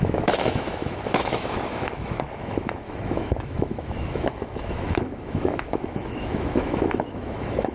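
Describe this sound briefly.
Fireworks going off: an irregular run of bangs and pops.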